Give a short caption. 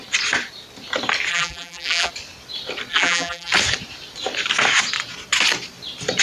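Stiff paper scrapbook cards being handled and flipped one after another.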